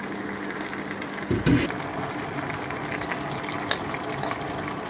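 Zucchini and vegetable stew simmering and sizzling steadily in an open frying pan. There is a brief low thump about one and a half seconds in, then a few light clicks and scrapes of a spoon near the end as canned stewed meat is added to the pan.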